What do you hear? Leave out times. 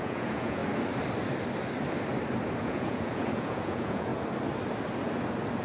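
Sea waves breaking and washing up a pebble beach: a continuous rush of surf that swells a little louder now and then.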